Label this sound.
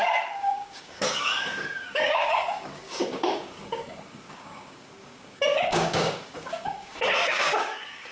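coughing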